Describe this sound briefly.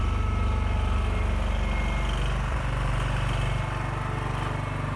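John Deere 140 garden tractor's single-cylinder Kohler engine running steadily under load while pushing snow with its front blade.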